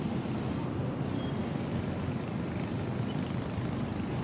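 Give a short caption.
Steady outdoor city noise, mostly a continuous rumble of road traffic.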